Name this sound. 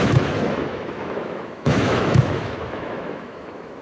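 firework battery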